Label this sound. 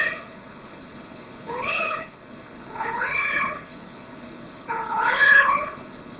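cat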